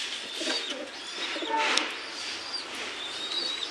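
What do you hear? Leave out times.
Domestic pigeons cooing.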